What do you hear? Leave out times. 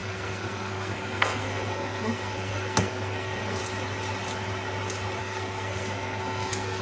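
A steady low mechanical hum.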